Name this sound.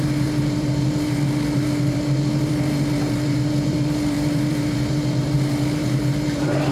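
jointer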